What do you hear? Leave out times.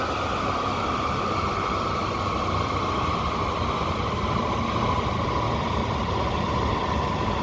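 Subaru Forester 2.5 XT's turbocharged EJ255 flat-four running on a chassis dyno, heard at the tailpipe with the rear silencer removed. A steady whine over the engine slowly drops in pitch.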